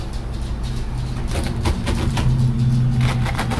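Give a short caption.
Stainless steel pineapple corer-slicer being twisted down into a whole pineapple.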